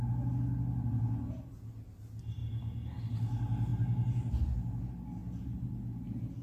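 Paneer cubes frying in shallow oil in a nonstick pan as they are turned with a fork, heard as a low, crackling rumble that swells twice. There is a single knock about four and a half seconds in.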